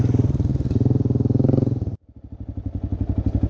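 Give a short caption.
Kawasaki KLR650 single-cylinder four-stroke engine on a dirt track.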